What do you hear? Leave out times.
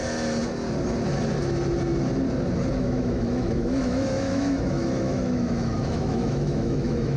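Late model stock car's V8 engine at racing speed, heard from inside the cockpit. Its pitch rises and falls again and again as the driver accelerates and lifts.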